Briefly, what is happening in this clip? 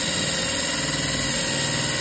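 10.8 V cordless drill boring a hole into a wooden board.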